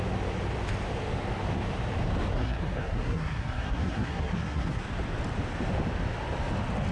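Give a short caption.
City road traffic heard from a moving bicycle: cars, vans and a bus passing close alongside, over a steady rumble of wind on the microphone.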